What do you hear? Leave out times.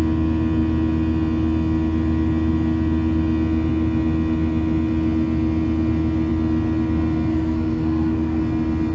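Boeing 737-900ER's CFM56-7B turbofan engines running steadily during the climb after takeoff, heard from inside the cabin over the wing: a steady drone with several steady tones on top.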